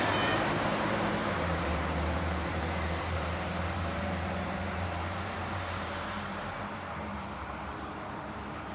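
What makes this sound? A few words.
fire engine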